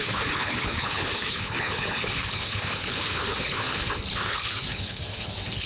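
A stream of bore-well water pouring and splashing steadily into the shallow water of a snail tank; the splashing thins out about four and a half seconds in.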